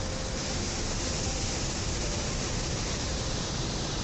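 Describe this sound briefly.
Tall waterfall in monsoon flood: a heavy volume of muddy water pouring over the brink and plunging into the gorge, a loud, steady rush with a deep rumble underneath.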